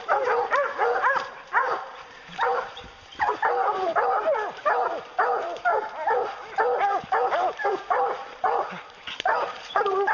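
A pack of English hounds barking and bawling at the tree, many short calls overlapping without a break, each rising and falling in pitch: hounds barking treed, the sign that a black bear is up the tree.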